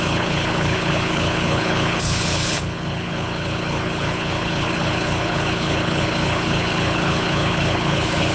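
Mini gravity-feed HVLP spray gun with a 0.8 mm nozzle giving a short burst of spraying hiss about two seconds in, then another starting near the end, as the trigger is pulled to test its flat horizontal fan pattern. Under it, the air compressor feeding the gun runs with a steady low pulsing hum of about five beats a second.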